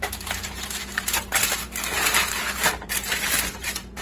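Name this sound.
aluminium foil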